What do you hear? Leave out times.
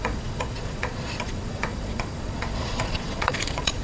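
Trumpeter clock's movement ticking steadily and softly.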